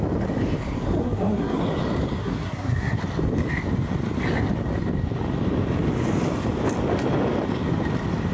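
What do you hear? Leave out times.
Inline skate wheels rolling over rough street asphalt in a steady rumble, with wind on the microphone.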